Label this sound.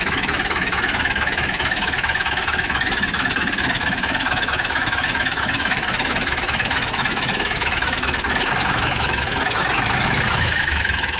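tractor engine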